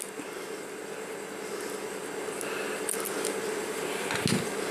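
End-cutting nippers snipping off the end of a leaf blower's starter rope: one sharp click right at the start. A few faint handling clicks follow about three seconds in, then a soft knock about four and a half seconds in, over a steady low hum.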